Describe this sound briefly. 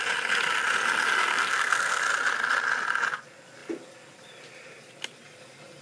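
Vintage OO-gauge model trains running on sectional track.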